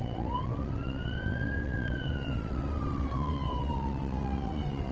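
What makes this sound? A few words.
police siren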